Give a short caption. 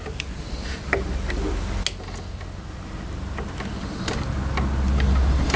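Stanley utility knife cutting and scraping at hardened bonding compound on a composite crashbox: a run of sharp, irregular clicks and scrapes.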